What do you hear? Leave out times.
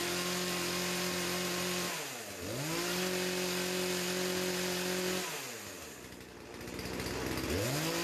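Poulan Pro PP4218 two-stroke chainsaw running and being revved after its carburetor's mixture screws were opened up richer.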